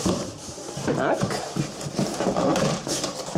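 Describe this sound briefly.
A large corrugated cardboard box being opened by hand: the cardboard rustles and scrapes as the flaps are pulled back.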